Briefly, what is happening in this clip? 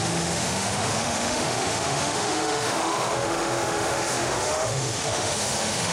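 Several demolition derby cars' engines revving hard at once as they push through the mud, their pitch rising and falling again and again over a constant engine din.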